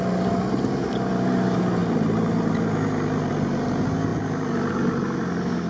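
Engine of a modified UAZ off-roader running steadily under load as it drives slowly through tall grass. It is heard close up from the vehicle's deck, with a slight waver in engine pitch.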